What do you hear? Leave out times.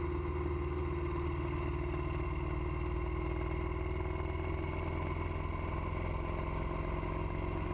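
Motorcycle engine running at road speed, its pitch drifting slowly up and down, under heavy wind rumble on the microphone.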